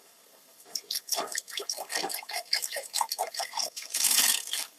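Water poured from a plastic bottle into the stainless steel pot of a Joulle electric camping kettle, splashing in quick, irregular drops, with a brief louder rush about four seconds in.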